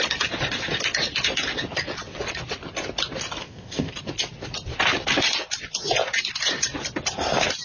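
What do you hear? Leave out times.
Close-up eating sounds: wet chewing and lip-smacking of rice and lettuce-wrapped meat, with slurped sips of a drink, in a dense run of small clicks.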